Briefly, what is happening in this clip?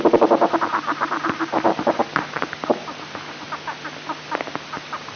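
Caterpillar stridulating inside an ants' nest by vibrating a hard internal organ, recorded with a particle velocity microphone and played back over loudspeakers.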